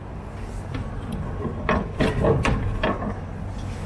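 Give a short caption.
Vending machine take-out slot being opened and a canned coffee pulled out.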